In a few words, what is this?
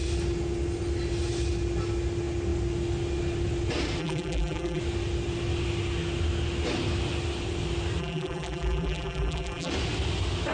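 hand tools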